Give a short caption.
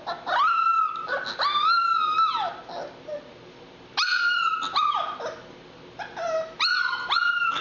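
Labrador Retriever puppy whining and crying: a run of high, drawn-out cries, each rising, holding and dropping away, in several bouts with short pauses between.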